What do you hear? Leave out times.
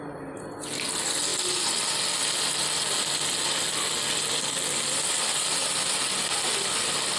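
Lumps of cabbage, maida and cornflour batter deep-frying in hot oil.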